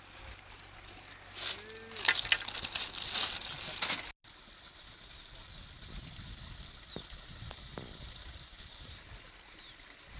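Close rustling and handling noise for about two seconds, then, after a sudden cut, steady outdoor background hiss with low wind rumble on the microphone and a couple of faint ticks.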